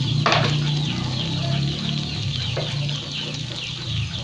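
Batter deep-frying in a wok of hot oil, with rapid, continuous high chirping from birds throughout and a brief knock about half a second in.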